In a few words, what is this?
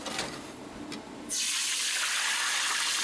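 frying grease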